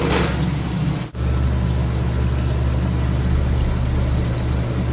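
Saltwater aquarium's running water and pump: a steady low hum under an even wash of trickling water, dropping out for an instant about a second in.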